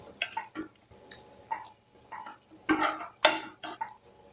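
Wooden spatula stirring cooked toor dal into brinjal pieces in a nonstick kadai: faint, irregular scrapes and soft taps against the pan, a little busier about three seconds in.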